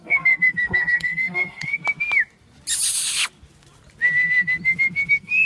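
A person whistling two long, steady notes, the second ending with a quick dip and rise in pitch. A short burst of rustling noise falls between them.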